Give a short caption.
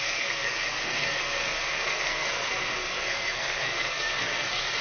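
Fluidmaster 400 fill valve refilling a 1986 Kohler Highline toilet tank after a flush: a steady hiss of water running into the tank.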